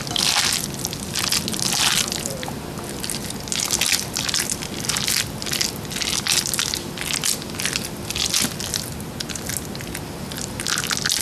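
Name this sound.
hand mixing food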